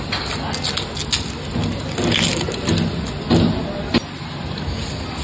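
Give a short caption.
Irregular crackles, clicks and knocks of onions being handled and prepared by hand, at uneven intervals, with a few sharper knocks among them.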